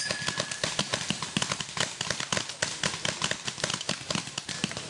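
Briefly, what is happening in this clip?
Paintball markers firing in rapid, overlapping volleys.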